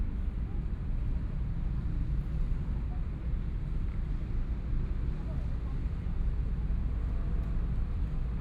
榮星花園公園, Zhongshan District - Chess and Traffic Sound
Old man playing chess and Dialogue among the elderly, Traffic Sound, Binaural recordings, Zoom H4n+ Soundman OKM II